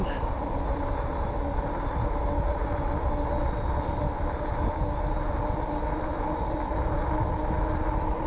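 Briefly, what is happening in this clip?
Riding noise of a RadRover fat-tire electric bike moving steadily on a paved trail: a strong low rumble of wind on the microphone and tyres on asphalt, with the hub motor's steady whine running underneath.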